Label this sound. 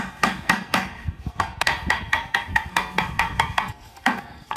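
chisel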